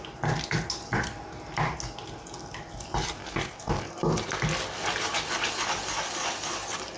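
A utensil scraping and knocking in a frying pan as a garlic and cream-cheese sauce is stirred: half a dozen quiet, scattered strokes, then a faint, steady wet crackle in the second half.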